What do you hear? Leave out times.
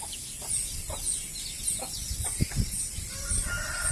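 Domestic chickens clucking.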